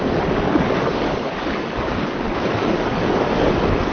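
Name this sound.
sea waves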